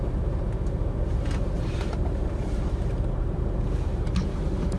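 Steady low rumble of an idling vehicle engine, with a little wind on the microphone; a single sharp click about four seconds in.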